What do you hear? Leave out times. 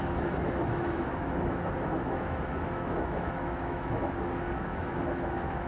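Electric train running along the line, heard from inside the carriage: steady rolling noise with a constant hum.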